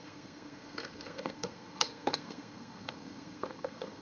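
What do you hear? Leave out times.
Scattered light clicks and taps from a green-cheeked conure working a small plastic toy and stepping on a stainless-steel counter.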